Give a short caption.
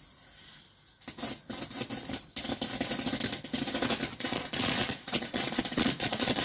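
GBV-WECO Volcano cone fountain firework.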